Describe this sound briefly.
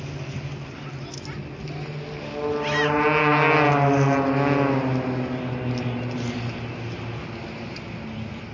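Extra EA-300 aerobatic planes' piston engines and propellers droning as the formation flies past.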